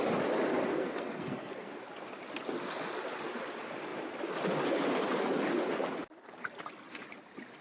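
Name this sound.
sea waves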